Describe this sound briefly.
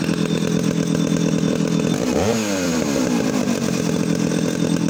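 Stihl 051AV two-stroke chainsaw running without cutting, just started.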